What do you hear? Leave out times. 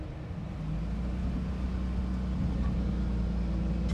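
Rolling noise of a passing CSX freight train tailing off.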